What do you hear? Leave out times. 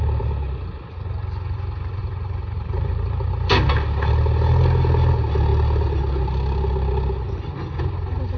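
JCB 3DX backhoe loader's diesel engine running as the machine drives, working harder in several swells.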